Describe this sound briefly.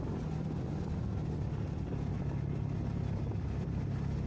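KTM 390 Adventure's single-cylinder engine running under way, its pitch rising and falling with the throttle.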